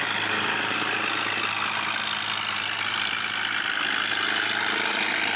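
Big car engine fitted to a Mekong Delta longtail boat (vỏ lãi), running hard with a steady, even drone as the boat speeds past.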